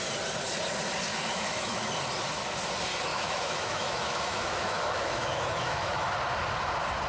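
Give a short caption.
AV-8B Harrier II's Pegasus jet engine holding a hover: steady, loud jet noise.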